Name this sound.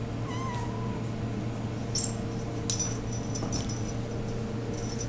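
kitten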